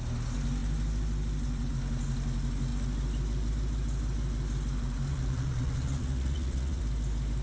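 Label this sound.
car exhaust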